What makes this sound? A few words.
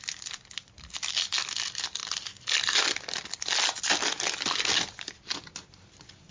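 foil wrapper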